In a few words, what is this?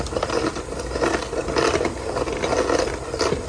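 chewing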